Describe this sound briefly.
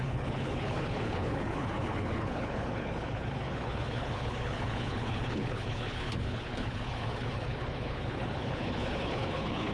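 Heavy diesel truck engines idling: a steady low hum.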